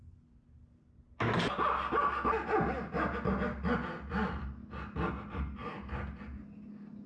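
Coping saw cutting out dovetail waste in a pine board, in quick rough strokes. It starts suddenly about one and a half seconds in and fades toward the end.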